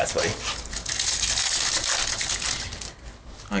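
A foil trading-card pack wrapper being crinkled and torn open by hand, the rustling loudest about two seconds in. The pack is then pulled free of its cards.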